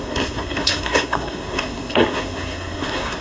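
People chewing and biting fast food: faint mouth sounds and scattered small clicks, with one sharper click about two seconds in.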